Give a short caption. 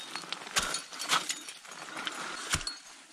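Ice axes planted into firm snow while metal climbing gear clinks and scrapes.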